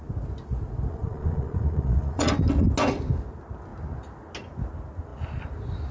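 Hand-tool work on a forklift engine's water pump: a low, uneven rustling rumble with two sharp metallic scraping clatters about two to two and a half seconds in, and a few light clicks.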